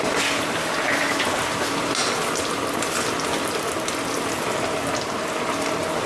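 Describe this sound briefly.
A pot of mussels cooking with a steady low sizzle while thick cream sauce is poured in. A few sharp knocks of the saucepan and silicone spatula against the pot break through it.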